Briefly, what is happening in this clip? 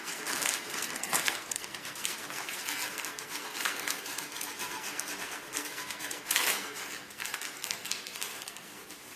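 Rapid, irregular scraping strokes of food rubbed down a metal box grater, mixed with the rustle of a plastic spaghetti packet being handled.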